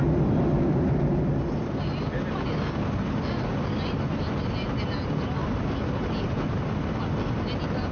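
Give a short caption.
Jet airliner engines spooling up, as on a takeoff roll.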